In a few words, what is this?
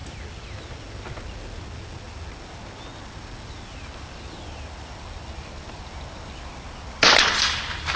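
rifle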